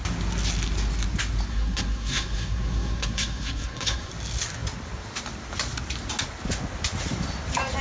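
Machete chopping and shaving the fibrous husk off a green coconut: a string of sharp chops at uneven intervals. A low steady hum runs under the first half.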